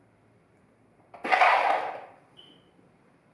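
A single loud, sudden noise about one and a half seconds in that dies away over about a second, followed by a brief faint high-pitched squeak.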